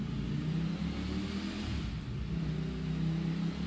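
Ducati Streetfighter V4's 1103 cc V4 engine running through its stock exhaust, heard close at the tailpipe outlet. It gives a steady engine note that grows a little stronger two to three seconds in.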